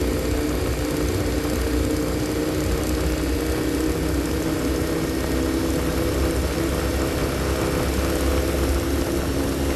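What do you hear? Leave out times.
Motorcycle engine running steadily at cruising speed, its note drifting only slightly, over a constant low rumble of wind and road noise.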